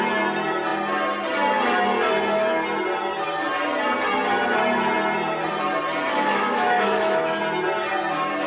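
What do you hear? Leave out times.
A ring of ten church bells rung full-circle in rounds, heard close up in the bell chamber.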